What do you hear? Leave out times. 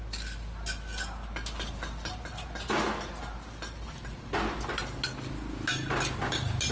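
Bricklayer's steel trowel scraping mortar and clinking against bricks as they are laid.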